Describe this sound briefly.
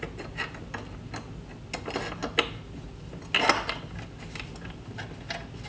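Metal TV wall-mount brackets and hardware being handled and fitted together: scattered clicks, clinks and knocks.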